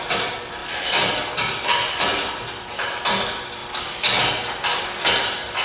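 Metal clicking and clanking from an engine hoist and its lifting chain, in a rough rhythm of about two clicks a second, as the hoist carries the engine's weight.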